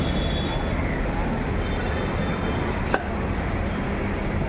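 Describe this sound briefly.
Steady background hubbub of a busy fish stall: a low rumble with faint voices.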